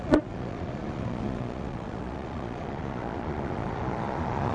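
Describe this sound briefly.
Road traffic going past.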